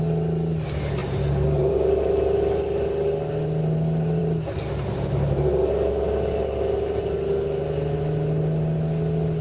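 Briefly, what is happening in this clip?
N14 Cummins diesel in a 2003 Kenworth W900L, heard from inside the cab, pulling up through the gears of a 13-speed transmission. The turbo whistle rises in pitch as the engine pulls in each gear and falls sharply at each of about seven shifts. Each gear is held a little longer than the last.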